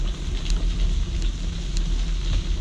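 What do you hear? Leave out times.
Wind noise on a GoPro action camera's microphone while riding a bicycle along a gravel trail, steady and heavy in the low end, with small crackles from the tyres on the gravel.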